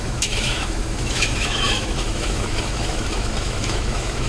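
Metal spatula stirring and scraping through sugar syrup bubbling at the boil in a metal kadai, with a few brief scrapes against the pan.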